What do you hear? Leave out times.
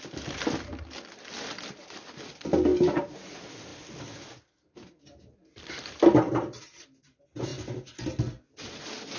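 Plastic wrapping bag crinkling and rustling around an AV receiver as it is handled and unwrapped.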